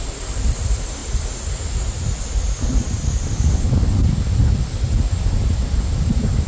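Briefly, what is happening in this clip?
Outdoor ambience.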